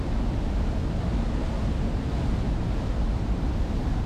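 Strong wind buffeting the microphone, a steady low rumble and rush.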